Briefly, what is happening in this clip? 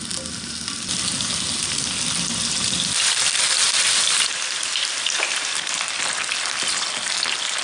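Minced-meat kofta frying in hot ghee in a grill pan, with a steady crackling sizzle.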